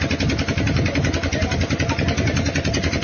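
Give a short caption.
Small boat's engine running steadily under way with a fast, even pulse, and water splashing along the hull.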